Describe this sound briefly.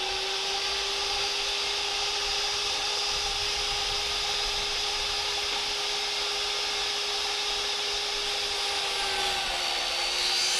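Table saw running steadily, its blade cutting spline slots through the corners of a wooden picture frame held in a spline jig.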